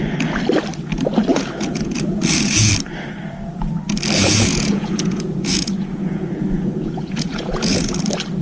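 Fly reel clicking, its click-and-pawl drag ticking in short runs as a hooked trout is played, with two brief louder rasping bursts about two and a half and four and a half seconds in.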